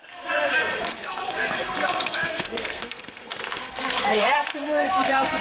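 Indistinct voices talking and calling out, with no words clear enough to make out, and a few faint sharp clicks.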